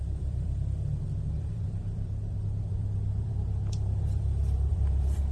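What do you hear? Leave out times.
A steady low rumble that grows slightly louder.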